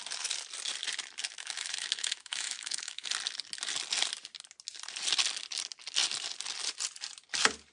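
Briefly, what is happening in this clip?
Clear plastic zip bags crinkling and rustling as gloved hands take them out and open them, in long stretches with short pauses. There are three brief soft knocks along the way.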